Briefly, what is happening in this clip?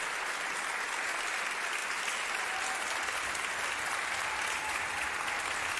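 Concert hall audience applauding steadily.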